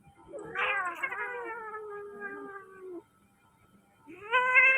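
Turkish Angora cat yowling twice during mating: a long drawn-out call that sinks slightly in pitch, then a shorter call about a second later that rises and holds.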